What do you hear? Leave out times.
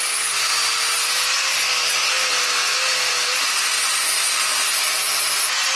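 Angle grinder fitted with a wire wheel scouring rust off an old steel axe head: a steady motor whine under a broad scratching hiss from the wire bristles.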